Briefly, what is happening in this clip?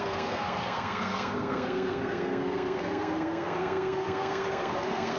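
Several dirt-track race trucks running hard around the oval. Their engine notes overlap and rise and fall as they pass and work through the corners.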